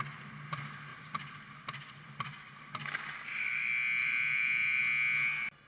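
Ice rink's game horn sounds one steady, high buzz for about two seconds, starting a little past halfway and cutting off abruptly; it marks the end of regulation play. Before it come scattered sharp knocks of sticks and puck on the ice over a low steady hum.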